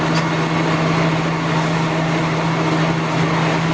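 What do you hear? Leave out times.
Diesel railcar running along the line, its engine giving a steady low drone over the rail and running noise.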